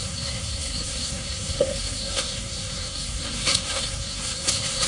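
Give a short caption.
Chopsticks clicking and tapping against a wok of vegetables over a crackling wood fire, a handful of sharp clicks scattered through, with crickets chirping steadily behind.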